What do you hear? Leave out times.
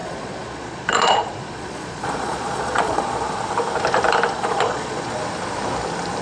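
Lid of a miniature enamelled pot clinking against its rim as it is handled and lifted.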